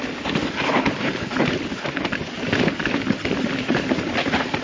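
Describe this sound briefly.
Rocky Mountain Altitude mountain bike descending a rough downhill trail: continuous tyre noise on dirt and rock, with dense rattling and knocking from the chain, frame and suspension over the bumps.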